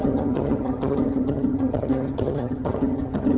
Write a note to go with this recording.
Instruments: Boucarabou (Senegal), Darbuka (Moroccan), Ocarina (Ecuador). Recorded on DR-40